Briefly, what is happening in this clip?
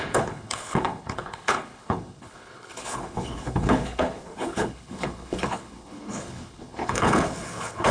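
Irregular clunks, knocks and rattles of a large body panel being worked loose and lifted off a trophy-truck body.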